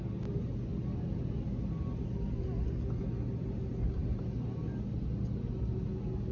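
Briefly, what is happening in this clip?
Airbus A320-232 cabin noise while taxiing: its IAE V2500 turbofan engines running at taxi power, heard as a steady low rumble with a constant hum, as the jet rolls onto the runway.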